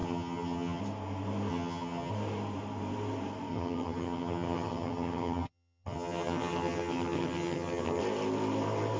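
Thermal fogging machine's pulse-jet engine running with a loud, steady, low drone while pumping insecticide smoke. The sound cuts out for a moment a little past halfway, then carries on unchanged.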